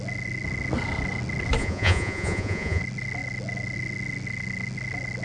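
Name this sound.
door knock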